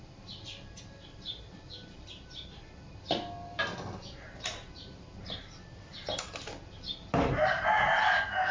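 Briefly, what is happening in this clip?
Small birds chirping in quick, short, high notes.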